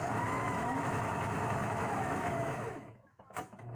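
Electric sewing machine stitching at a steady speed for about three seconds, its motor whining at one pitch, then stopping; a sharp click follows shortly after.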